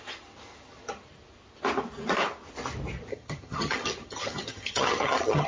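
A cardboard whisky gift box and its packaging being handled as the bottle is drawn out: two sharp clicks about one and a half seconds in, soft rustling, and a cluster of knocks and rustles near the end.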